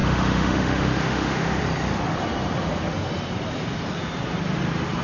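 Steady street traffic noise with a low engine rumble, cutting in suddenly just after the start.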